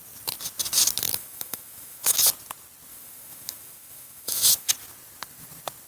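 Irregular dry crackling and rustling in short bursts. The loudest cluster comes about two and a half seconds in, with a few single clicks between.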